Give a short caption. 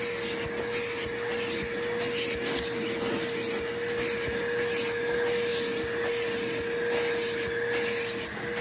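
Bissell PowerForce Bagged upright vacuum running steadily, its nozzle drawn over fabric chair upholstery. A steady motor whine sits over the rush of suction, with frequent short crackles as the nozzle works the cloth.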